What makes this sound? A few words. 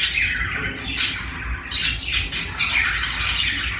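parrotlet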